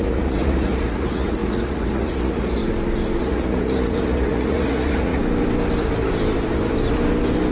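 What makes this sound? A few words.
boat engine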